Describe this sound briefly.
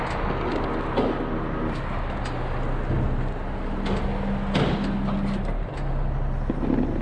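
Heavy vehicle engine running steadily.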